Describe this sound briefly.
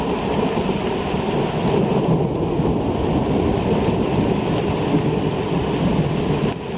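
Heavy thunderstorm rain falling steadily, a continuous hiss.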